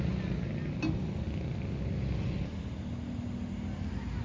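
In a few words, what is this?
traffic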